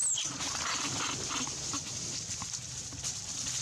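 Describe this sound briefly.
Baby long-tailed macaque screaming in a tantrum.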